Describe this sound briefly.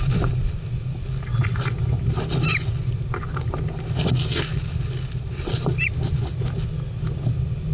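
Adelaide rosella shuffling and scratching about on the wood-shavings floor of its nest box as it settles onto the eggs and chick, with irregular rustles and a few short squeaky notes over a steady low hum.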